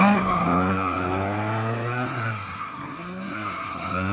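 Sports car drifting: the tyres squeal over the engine, whose revs rise and fall. The sound eases off about halfway through, then picks up again near the end.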